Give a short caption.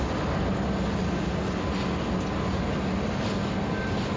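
Slow freight train rolling past close by: tank cars' steel wheels running over the rail with occasional clicks at the joints. Beneath it is a steady low drone from the GE C44-9W diesel locomotives pulling the train.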